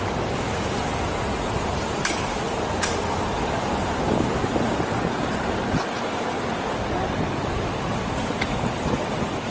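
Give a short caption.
City street traffic noise: a steady rush of passing cars and trucks, heard from a bicycle riding among them, with a few sharp clicks.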